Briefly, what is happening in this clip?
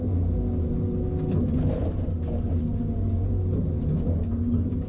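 A John Deere knuckleboom log loader's diesel engine and hydraulics working under load, heard from inside the operator's cab. The low engine hum runs steadily while higher tones rise and fall now and then as the boom swings logs onto a log truck.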